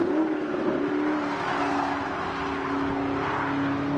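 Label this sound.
race car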